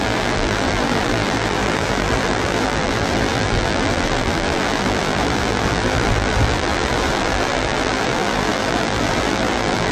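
Water pouring over a low concrete weir and churning below it: a steady, even rush.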